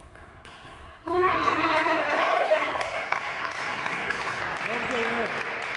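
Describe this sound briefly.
Table tennis rally: the ball clicks sharply and repeatedly off rubber paddles and the table.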